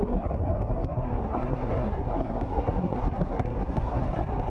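Wind buffeting the microphone of a camera mounted on the outside of a moving car, with the 2004 Chevrolet Monte Carlo's running and road noise underneath: a steady, loud, low rumble.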